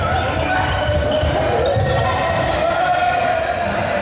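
A group of young people shouting and calling out together in a large echoing sports hall, over many running footsteps thudding on the court floor.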